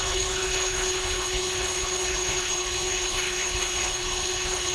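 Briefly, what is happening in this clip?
Dremel rotary tool with a thin cut-off disc cutting through a Wi-Fi card's circuit board.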